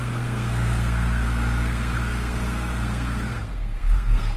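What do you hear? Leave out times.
JCB 3DX backhoe loader's diesel engine running as the machine works, its engine speed stepping up and down several times.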